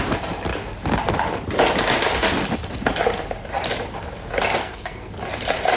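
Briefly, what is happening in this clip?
Light handling noise: scattered soft clicks and taps, irregular.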